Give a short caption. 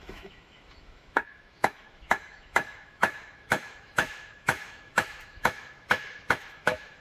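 Machete chopping into a green bamboo pole.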